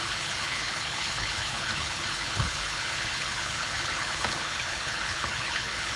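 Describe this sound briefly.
Fritters deep-frying in a pan of hot oil, a steady bubbling sizzle, with a few faint knocks as a slotted skimmer turns them.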